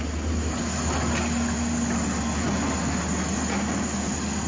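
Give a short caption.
Diesel engines of dump trucks and hydraulic excavators running steadily, a continuous low drone.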